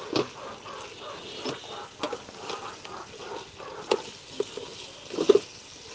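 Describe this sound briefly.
Spatula stirring and scraping chicken curry in a rice cooker pot, with irregular knocks and scrapes.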